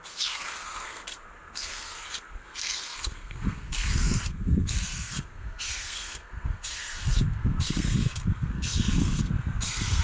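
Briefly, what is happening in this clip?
Expanded polystyrene insulation board being rubbed and scraped in many short, quick strokes, with sharp clicks among the first strokes.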